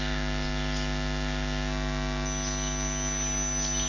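Steady electrical mains hum in the recording, with a faint high-pitched whine that steps lower in pitch about halfway through.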